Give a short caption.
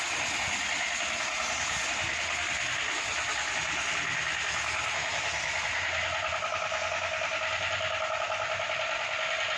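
Portable high-pressure washer pump running with its water jet spraying, a steady hiss.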